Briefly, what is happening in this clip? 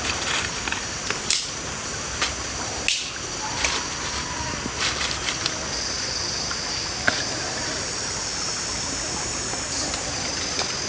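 Tropical forest ambience: insects buzzing steadily, with a stream trickling.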